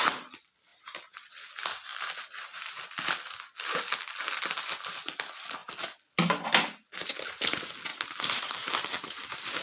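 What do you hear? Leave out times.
Plastic parcel wrapping and bubble wrap crinkling irregularly as hands unwrap a parcel, with a few short pauses.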